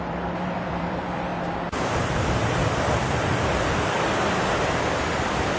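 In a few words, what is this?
ocean surf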